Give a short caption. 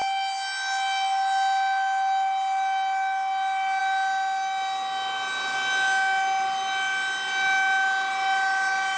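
Federal Signal 2001-130 rotating electromechanical outdoor warning siren sounding a steady Alert tone: one held pitch that stays level, swelling and fading in loudness as the horn turns.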